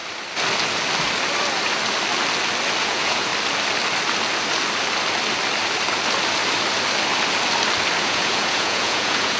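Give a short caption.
Transient snowmelt waterfall splashing and spattering down a rock cliff face: a steady hiss of falling water with scattered drips.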